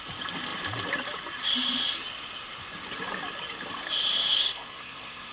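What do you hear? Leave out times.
Underwater bubbling from a diver's breathing.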